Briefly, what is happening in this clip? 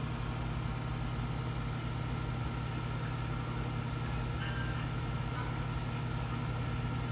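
Steady low mechanical hum that holds the same level and pitch throughout, with a faint thin tone above it.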